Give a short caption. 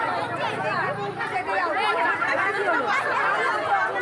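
Many voices of women and girls talking and calling out at once, overlapping without pause.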